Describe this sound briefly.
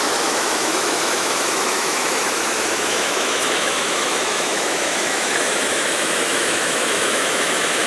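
Rushing water from the river or stream flowing beneath the footbridge, a steady, even rush.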